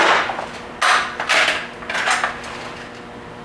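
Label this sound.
air pistol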